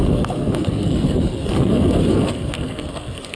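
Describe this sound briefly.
Trek EX5 mountain bike rolling fast over a dirt trail: a steady tyre rumble with sharp clicks and rattles from the bike over bumps.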